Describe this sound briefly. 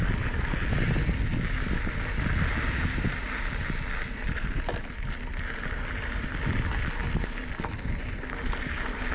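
Specialized Epic 8 Evo mountain bike riding along dirt singletrack: steady tyre and drivetrain noise.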